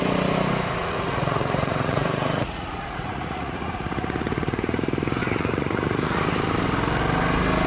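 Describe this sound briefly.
Ducati Scrambler Sixty2's 400 cc air-cooled L-twin running while riding.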